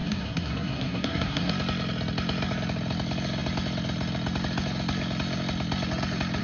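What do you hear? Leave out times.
Stihl MS 881 two-stroke chainsaw, mounted on a chainsaw mill, running steadily between cuts.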